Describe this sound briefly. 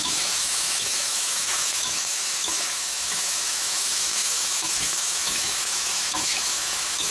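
Pork and onion flower stems sizzling in a hot wok while a metal spatula stirs in the freshly added seasonings, with irregular clicks and scrapes of the spatula against the pan over a steady hiss.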